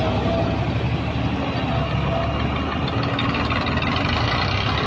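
Massey Ferguson tractor and excavator engines running together as a tractor pulls a loaded trolley away.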